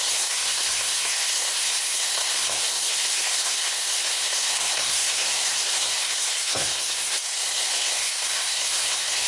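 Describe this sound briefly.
Pork pieces sizzling on a hot Korean barbecue tabletop grill plate: a steady frying hiss with a few small pops of fat.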